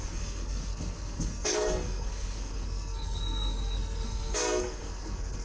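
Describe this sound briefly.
Freight train rolling slowly past, with a steady low rumble of its wheels on the rails.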